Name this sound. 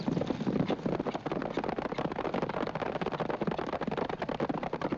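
horse hooves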